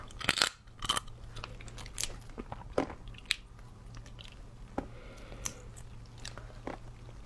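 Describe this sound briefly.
Close-miked eating of cooked spicy crabs: crab shells cracking and crunching as they are pulled apart and bitten, with chewing between. There are many sharp cracks, uneven and irregular.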